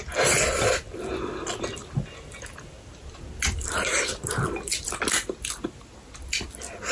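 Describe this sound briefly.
Close-up mouth sounds of a person eating rice and dal by hand: chewing with many short wet clicks and smacks, coming irregularly.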